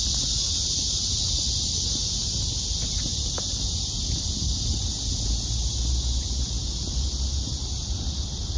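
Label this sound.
insects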